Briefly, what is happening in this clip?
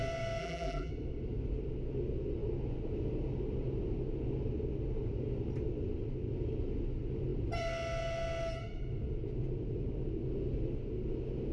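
Alstom Coradia LINT 41 diesel railcar heard from the cab, running with a steady low rumble of engine and wheels on rail.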